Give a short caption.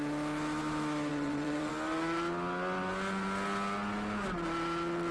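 Kawasaki 636 sportbike's inline-four engine pulling hard at high revs on track, with wind rush over the bike-mounted camera.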